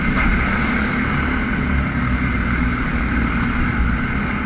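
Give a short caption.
ATV engine running under way on a rough dirt trail, revving up and falling back again and again with the throttle, with a heavy low rumble and occasional sharp knocks from the bumps.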